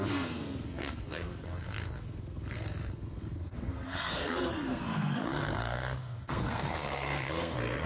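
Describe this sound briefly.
Motocross dirt bike engine running hard, its pitch repeatedly climbing and dropping with throttle and gear changes.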